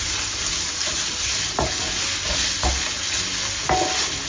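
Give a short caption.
Ground pork sizzling in hot oil in a non-stick frying pan as it is stirred with a wooden spatula.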